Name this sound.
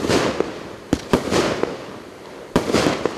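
fireworks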